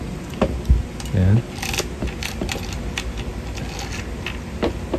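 Light, scattered clicks and taps of gel blaster parts being handled as a new spring is fitted onto its metal spring guide.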